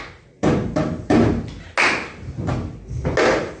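Hand claps and palm slaps on a school desk in an even rhythm, about six strokes roughly two-thirds of a second apart, each dying away quickly: the first step of a cup-rhythm pattern.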